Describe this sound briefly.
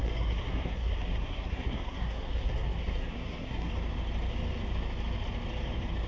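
Diesel engine of a Freightliner Cascadia semi-tractor running steadily at low speed as the truck maneuvers, a continuous deep rumble.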